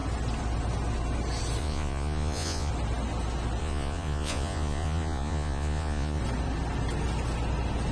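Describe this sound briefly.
JR Central 313 series electric train pulling slowly away from a station, heard from inside at the front.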